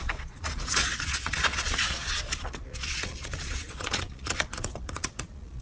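Pages of a small sketchbook being turned and handled by hand: faint paper rustling with many light, irregular clicks and flicks.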